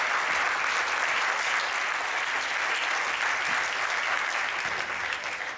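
A church congregation applauding: many hands clapping together, which dies away near the end.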